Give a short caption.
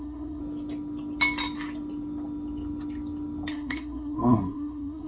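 Metal spoon clinking and scraping against a glass bowl while eggs are scooped.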